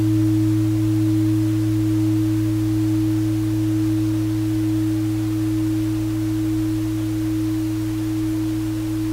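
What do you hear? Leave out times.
Tibetan bell tone tuned to 'Venus', ringing out as steady pure tones, one low and one higher, faint and slowly fading.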